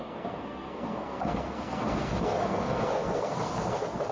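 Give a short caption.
Seibu 40000 series electric train passing through a station.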